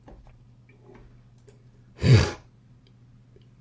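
A man's single short sigh, a breath out into a close microphone, a little past the middle; a few faint clicks come before and after it over near silence.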